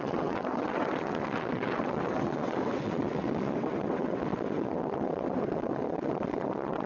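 Steady road and engine noise of a moving car heard from inside the cabin, with wind buffeting the microphone.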